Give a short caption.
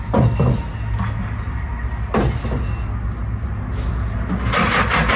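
A plastic bucket being handled over feed bowls.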